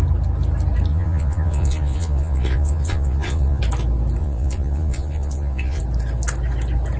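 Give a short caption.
A cat eating wet food from a plate: irregular small wet clicks and smacks over a steady low background rumble.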